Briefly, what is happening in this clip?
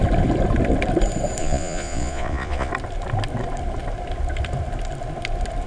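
Underwater sound picked up by a camera in its housing.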